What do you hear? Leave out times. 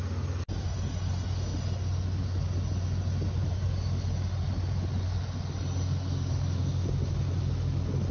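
Well-drilling rig's engine running steadily under load, a deep even drone.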